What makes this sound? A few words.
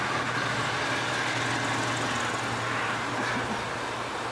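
engine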